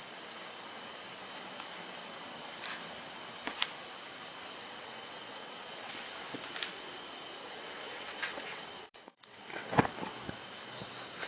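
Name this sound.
insects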